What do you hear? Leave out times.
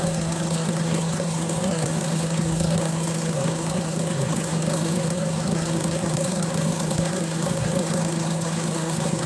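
Kohler Command 20.5 hp air-cooled V-twin engine on a Craftsman lawn tractor, running at a steady, unchanging speed with its air cleaner off.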